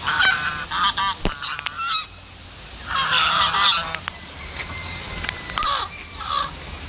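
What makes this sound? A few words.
waterfowl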